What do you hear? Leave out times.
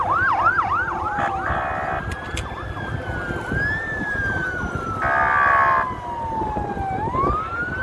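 Several emergency vehicle sirens wailing at once, their rising and falling tones overlapping.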